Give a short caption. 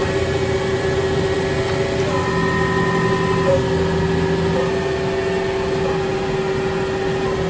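2007 Kia SKT-15 CNC lathe running under power: a steady machine hum with a constant whine.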